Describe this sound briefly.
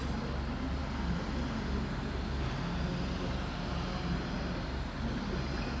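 Hydraulic system of a service truck's box body running steadily with a low pulsing drone as the side door panel is lowered shut.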